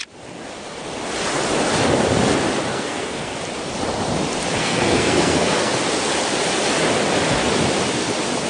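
Sea surf washing onto the shore in slow swells every few seconds, with wind buffeting the microphone. It fades in over the first couple of seconds.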